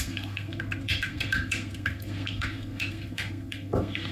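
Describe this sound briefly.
Silicone spatula stirring thick chocolate ganache in a glass bowl: irregular clicks and taps of the spatula against the glass.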